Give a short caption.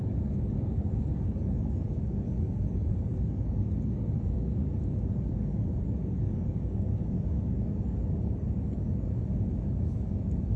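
Cabin noise of an airliner in flight: the steady low rumble of engines and airflow, with a faint steady hum in it.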